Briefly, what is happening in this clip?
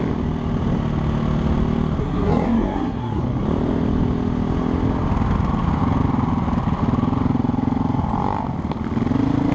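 Single-cylinder four-stroke engine of a 2007 KTM 450 EXC enduro bike, heard from a camera on the bike, revving up and falling back again and again as the rider accelerates and shifts.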